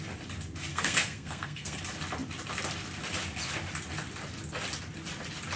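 Plastic poly mailer bag crinkling and rustling as it is handled and pulled at to get it open, in a run of short scratchy strokes with a louder crackle about half a second in.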